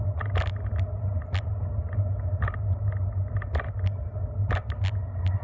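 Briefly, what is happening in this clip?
Bicycle rolling over asphalt and concrete sidewalk: a steady low rumble with frequent sharp knocks and rattles as it bumps over joints and rough pavement.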